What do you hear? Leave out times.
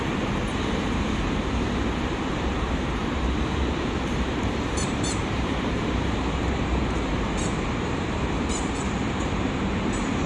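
Steady road traffic noise from passing cars.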